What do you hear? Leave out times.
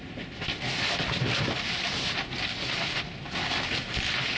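Sheets of vinyl and paper backing rustling and crinkling as they are handled, lifted and smoothed down on a board.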